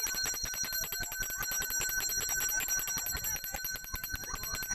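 An ice cream vendor's bell rung rapidly and without pause, a fast run of bright metallic strikes that ring on; it signals that ice cream is for sale.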